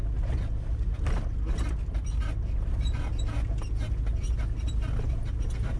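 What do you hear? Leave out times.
Mitsubishi Pajero V6 driving along a rough forest dirt track: a steady low rumble of engine and tyres, with frequent knocks and rattles as the vehicle rides over bumps.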